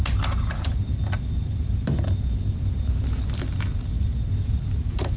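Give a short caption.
Bead-filled slime softened with lotion being kneaded by hand: scattered small sticky clicks and pops.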